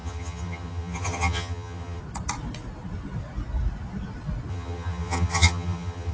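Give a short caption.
Computer mouse and keyboard clicking: single clicks and short runs of a few quick clicks, with quiet gaps between.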